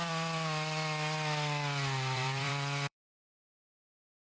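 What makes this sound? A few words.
chainsaw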